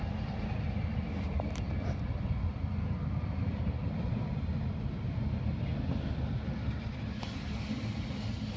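Two freight trains passing close by on adjacent tracks: the steady heavy rumble of CSX diesel locomotives and rolling wheels, with a few brief sharp clicks from the rails.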